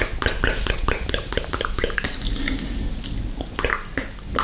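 Wet mouth sounds made right up against a microphone: rapid, irregular clicks and smacks of tongue and lips, several a second.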